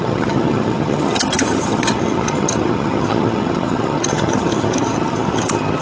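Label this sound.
toy handling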